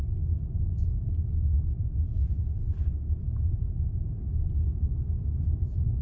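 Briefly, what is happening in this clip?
Steady low rumble of a truck driving slowly, heard from inside the cab.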